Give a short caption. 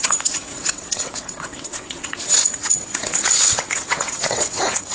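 Dogs smacking and licking their mouths as they work at peanut butter stuck to their tongues and palates: a run of wet clicking smacks. Under the first dogs there is a steady hum.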